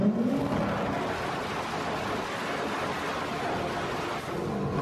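Car engine revved hard: a steady note that climbs about half a second in, then gives way to a loud, rough exhaust noise held for several seconds.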